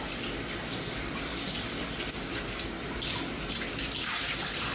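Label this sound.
kitchen faucet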